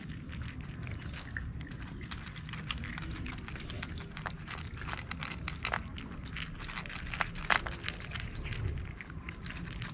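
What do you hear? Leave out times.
Cats eating dry kibble from dishes close by: irregular sharp crunches of chewing over a steady low rumble.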